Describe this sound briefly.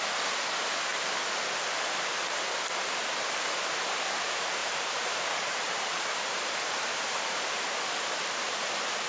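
A mountain stream rushing and tumbling over small cascades and rocks, a steady, even rush of water.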